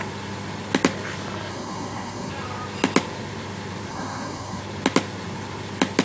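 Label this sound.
computer click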